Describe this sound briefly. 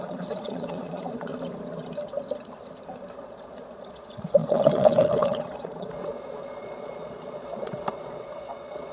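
Scuba diver's regulator breathing heard underwater.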